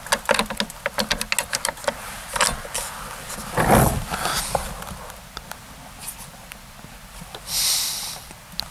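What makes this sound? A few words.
air rifle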